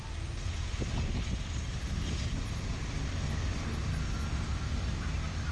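Motorcycle engine running steadily at low street speed, heard from the rider's seat as a continuous low rumble.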